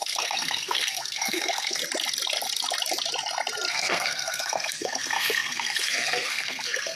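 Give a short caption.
Running water trickling and splashing steadily, with many small crackles of moving water.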